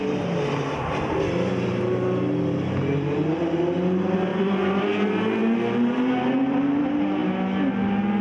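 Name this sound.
race car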